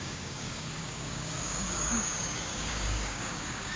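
Steady high-pitched chirring of insects, with two brief low rumbles about a second and a half and three seconds in.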